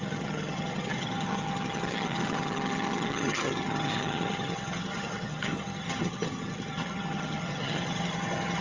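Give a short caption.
John Deere 318 garden tractor's Onan two-cylinder engine idling steadily after a cold start.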